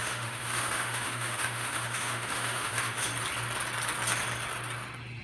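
Numbered draw balls rattling and tumbling inside a spinning wire bingo cage, a dense clatter that stops shortly before the end.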